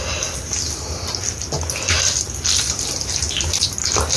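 Fingers mashing and mixing rice with egg curry on a plate: faint, soft wet squishing.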